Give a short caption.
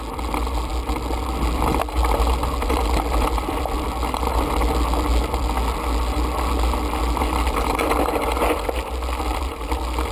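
Mountain bike riding over a rocky dirt singletrack, heard from the handlebars: a steady low rumble of wind and vibration with tyre noise on gravel, and a few sharp knocks as the bike hits stones.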